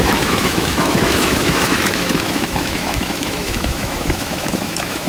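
Hooves of a small flock of sheep trotting on packed dirt, an irregular patter of light steps.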